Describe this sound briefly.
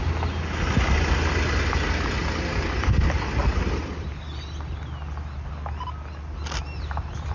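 A Subaru car drives slowly past close by on a gravel lane, its engine a low steady hum and its tyres crunching on the gravel.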